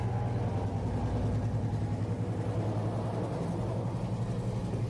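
A train's diesel engine running at a steady low throb.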